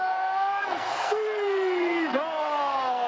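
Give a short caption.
A ring announcer's voice calling out a fighter's name before a boxing bout, each syllable stretched into a long held note with a short hiss between. The last drawn-out syllable slides slowly down in pitch.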